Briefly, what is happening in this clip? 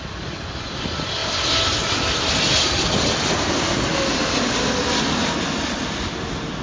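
Two twin-engine jet airliners passing low on landing approach, one after the other. Each swells into a loud jet rumble with a whine that falls in pitch as it goes by.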